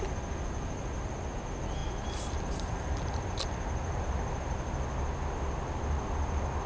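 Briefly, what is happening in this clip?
Steady outdoor background by a creek: a low rumble under a thin, steady high whine.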